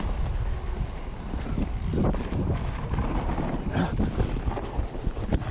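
Wind buffeting the microphone while a mountain bike rolls fast down a dirt trail covered in dry leaves. The tyres keep up a steady rumble, and a few sharp knocks and rattles come from the bike over bumps.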